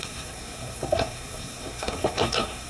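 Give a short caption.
Plastic scraper rubbing an adhesive vinyl decal down onto a small clear plastic jar, with the jar handled and set down.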